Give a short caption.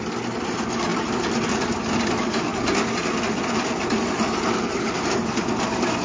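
Tractor-mounted Sitara multi-crop reaper cutting wheat: a dense, steady mechanical clatter of the reciprocating cutter bar and conveyor over the running tractor engine.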